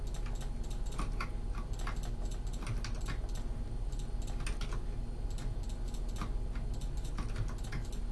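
Computer keyboard keys and mouse buttons clicking in irregular taps as shortcuts are pressed, over a steady low hum.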